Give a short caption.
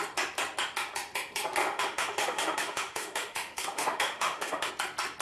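Eggs being beaten by hand in a glass bowl.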